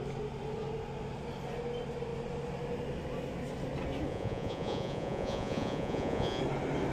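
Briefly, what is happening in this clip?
Siemens C651 metro train accelerating away from a station, heard from inside the car.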